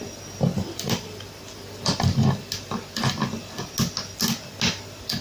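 Irregular small metallic clicks of a lock pick and tension wrench working the pin stack inside a brass Arrone cylinder lock, sparse at first and coming quicker from about one and a half seconds in.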